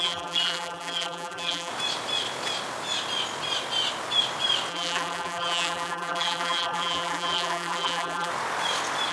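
Small birds chirping, a quick run of short high calls several times a second, over a steady background rush of outdoor noise.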